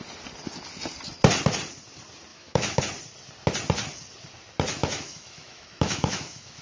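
AR-15 rifle fired six times in slow, aimed succession, roughly a second apart, each shot followed by a short rolling echo.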